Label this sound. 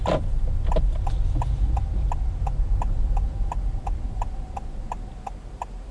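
car indicator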